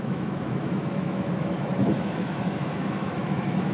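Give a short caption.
Steady road and engine noise inside a moving car's cabin at speed.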